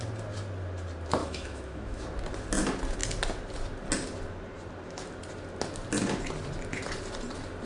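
Small cardboard box being handled on a glass tabletop: scattered knocks, scrapes and rustles as its flaps are pulled open.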